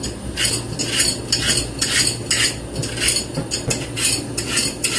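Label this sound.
vegetable peeler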